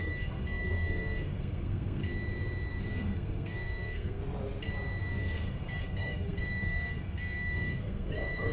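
Clamp multimeter's continuity beeper giving a series of faint, high-pitched beeps of uneven length, starting and stopping as the test probes touch and leave the pins on a CRT tube's neck. Each beep signals continuity between the pins being tested, the check for shorted or open electrodes in the tube.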